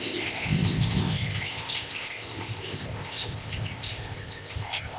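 A whole fish shallow-frying in oil in a kadai, a steady crackling sizzle. A low rumble swells about a second in and then carries on more quietly under it.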